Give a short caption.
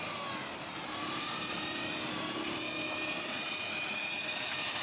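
Electric Blade SR radio-controlled helicopter in flight, its motor and rotor giving a steady high whine.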